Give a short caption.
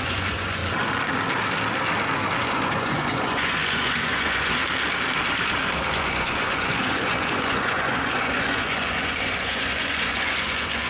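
Battery-powered knockoff Tomy-style Thomas toy train running on blue plastic track, its small motor and plastic gears whirring and rattling.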